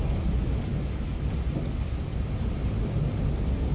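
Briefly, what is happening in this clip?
Heavy rain falling steadily, picked up by a mobile phone's microphone, with a constant low rumble under the hiss.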